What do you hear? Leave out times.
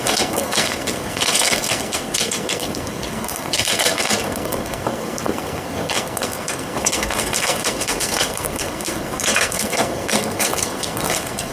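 Budgerigar cracking and hulling seed in its beak: rapid, irregular crackling clicks that come in bursts with short pauses between.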